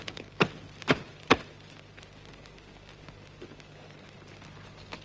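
Four sharp knocks about half a second apart, then faint crackling from small fires burning beside a charcoal kiln, over a low steady hum.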